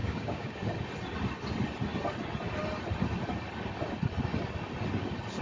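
Running noise of a passenger train coach heard from its open door: a steady rumble of steel wheels on the rails with irregular clattering knocks.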